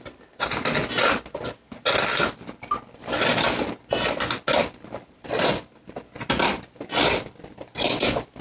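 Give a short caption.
Sloyd knife shaving cuts along the handle of a green silver birch ladle.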